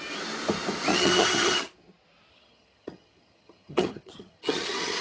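Cordless drill-driver unscrewing the screws of a plastic scale housing: the motor whines up in pitch, runs until about two seconds in and stops, then starts again near the end.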